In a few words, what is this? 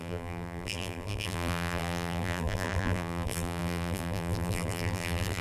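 gas stove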